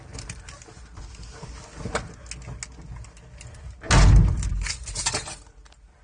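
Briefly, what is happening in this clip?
Keys jangling and scattered clicks at the door lock and ignition of a 1981 Ford Transit MK2.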